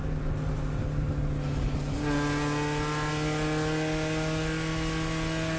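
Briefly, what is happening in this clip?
Spec Miata race car's four-cylinder engine, heard from inside the cockpit, running hard at high revs under racing load.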